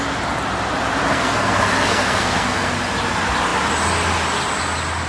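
Road traffic passing close by: a vehicle's noise swells over a few seconds and eases off again, with a low engine hum.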